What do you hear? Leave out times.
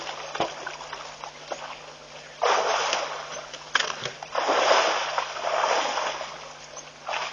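Elephants splashing water at the edge of a waterhole.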